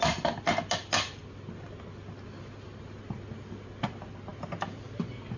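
Carbon crank arms and their spindle set down on a glass kitchen scale: a quick run of about five hard clacks within a second, then a few faint clicks as they are adjusted on the scale.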